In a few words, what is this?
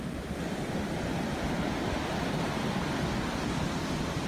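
sea waves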